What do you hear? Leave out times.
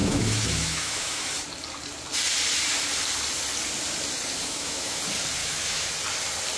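Paint spraying onto a wall.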